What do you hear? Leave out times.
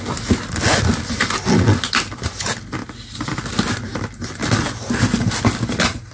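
A cardboard shipping box being torn open by hand, with packing tape and cardboard flaps ripping and crinkling in irregular bursts and a few sharper, louder rips.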